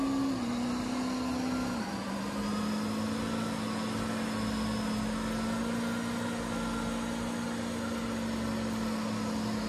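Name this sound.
truck engine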